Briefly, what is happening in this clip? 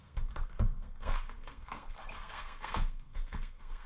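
A sealed box of trading-card packs being unwrapped and its packs handled: irregular crinkling and rustling of plastic and paper wrapping with quick taps and clicks of cardboard.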